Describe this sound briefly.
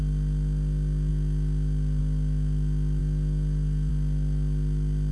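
Steady low electrical mains hum with a buzzy edge, unchanging throughout.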